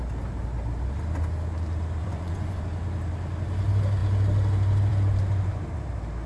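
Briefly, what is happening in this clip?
Old Chevy K20 pickup truck driving in town, heard from inside the cab: a steady low engine drone with road noise.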